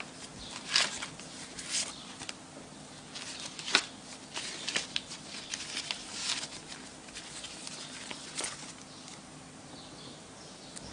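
Paper mailing-label stickers being handled and leafed through by hand: irregular crisp rustles and flicks, the sharpest about four seconds in, over a faint steady hum.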